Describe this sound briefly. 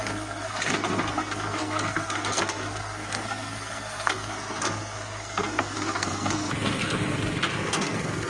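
JCB 3DX backhoe loader's diesel engine running steadily under load while the backhoe arm digs and swings, with scattered short knocks and clatter through the work.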